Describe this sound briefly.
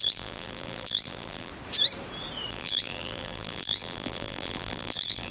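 Male olive-backed sunbird (sogon) singing in bursts.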